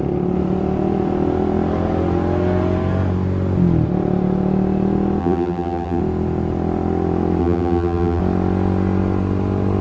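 Suzuki GSX-R150's single-cylinder engine pulling under acceleration, its pitch rising, dropping sharply at an upshift about three and a half seconds in, then climbing more gently as the bike gathers speed.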